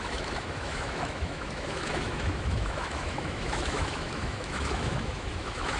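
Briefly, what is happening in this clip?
Calm, shallow sea water lapping and swishing, with some wind on the microphone.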